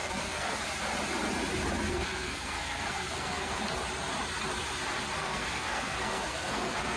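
Steady rushing noise of workshop machinery, even and unbroken, with no clear beat or tone.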